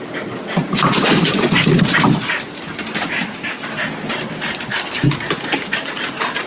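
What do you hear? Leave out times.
Two dogs, a French bulldog and a brindle-and-white bulldog-type puppy, play-wrestling.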